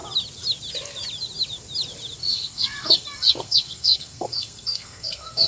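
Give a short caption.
Chickens calling.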